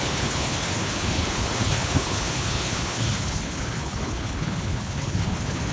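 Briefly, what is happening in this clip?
Waterfall rushing: a steady, loud wash of falling water.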